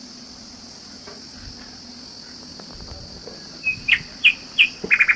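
Small birds chirping in short, sharp calls from about four seconds in, some in quick runs of several notes, over a steady high hiss.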